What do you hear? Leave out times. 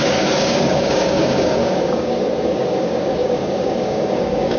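Open flame burning steadily under an empty wok.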